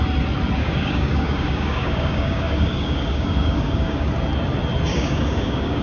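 Jet airliner engines heard as a steady low rumble with a faint high whine above it.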